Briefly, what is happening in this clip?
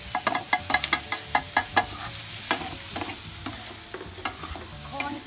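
Fried rice stir-frying in a steel wok: a steady sizzle with a metal spatula scraping and tossing the rice.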